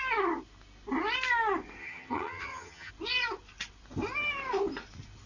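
A cat giving angry meows, five drawn-out calls about a second apart, each rising and falling in pitch: a cat protesting at a beagle pestering it.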